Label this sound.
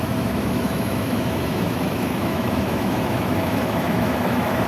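truck engine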